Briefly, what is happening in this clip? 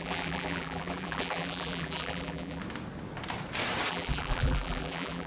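Soft rustling and scraping sounds.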